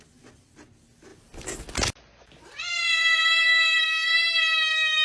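An inkjet printer clicks faintly about three times a second as it feeds a page, followed by a brief loud rustle. Then comes the loudest sound: a cat's long, steady meow lasting nearly three seconds, dipping slightly in pitch as it fades near the end, from a tabby hanging off a mini basketball hoop.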